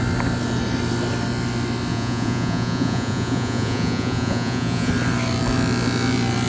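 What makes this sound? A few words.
hair clippers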